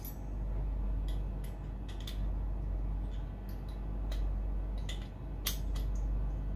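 Scattered small metallic clicks and taps as an Allen key works at a set screw on the hub of an 80 mm electric ducted fan. A steady low hum runs underneath.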